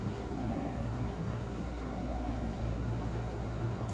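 Steady low hum of a Hankyu 1000-series electric train standing at the platform, its onboard equipment running while it waits to depart.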